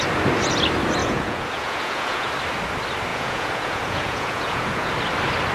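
Steady wind and outdoor noise on the microphone, with a few quick, high bird chirps in the first second and a half.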